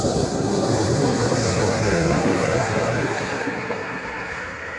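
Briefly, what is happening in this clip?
Ocean surf.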